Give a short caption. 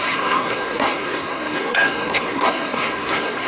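A metal ladle stirring and scraping in an aluminium pot, tapping the pot with short ringing clinks as onions, tomato paste and tomatoes fry over a wood fire.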